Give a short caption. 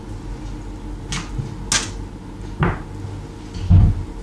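Wooden kitchen cupboard door opening and shutting, and a plastic bowl knocking against others as it is taken out: a string of sharp knocks.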